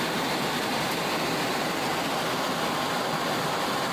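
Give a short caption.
Steady rushing noise on a Boeing 737-800 flight deck in flight: the hiss of airflow and air conditioning.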